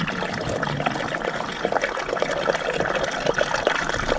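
Water trickling steadily, with a fine crackle of small splashes.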